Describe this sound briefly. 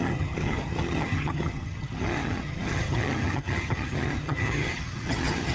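Dirt bike engine under race load, pitch rising and falling continuously as the throttle is worked along a wooded off-road trail. It is heard up close, on board from the rider's chest-mounted camera.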